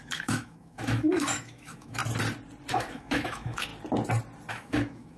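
Eggs cracked one after another into a plastic mixing bowl: a quick, irregular run of short cracks and taps of shell and bowl.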